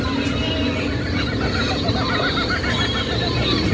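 Monkey calls, a quick run of repeated rising-and-falling chattering hoots in the middle, over the steady low rumble of the moving ride jeep.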